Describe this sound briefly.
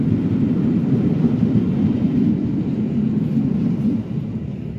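Steam-hauled passenger train approaching and passing close by, with a hiss of steam as the locomotive goes under. The coaches follow, rumbling and clacking over the rail joints.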